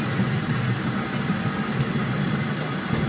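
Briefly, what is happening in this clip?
Steady low roar of a commercial gas wok burner under a wok of frying beef, with a few light clinks of the metal ladle against the wok.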